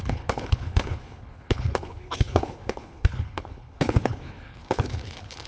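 Fireworks display of aerial shells bursting in quick succession: sharp bangs with deep booms underneath, about three a second.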